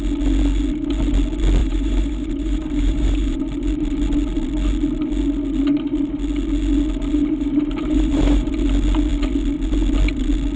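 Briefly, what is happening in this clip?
Mountain bike rolling over a gravel track, with a steady rumble of tyre and frame vibration and wind, heard through a camera mounted on the bike, with scattered small clatters of gravel and chain.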